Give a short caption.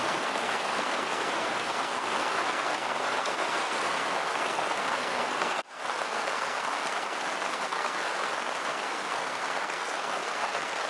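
Steady downpour of rain splashing on wet gravel ground.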